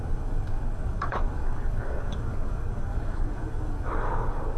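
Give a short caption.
A few sharp clicks, two of them close pairs, over a steady low hum.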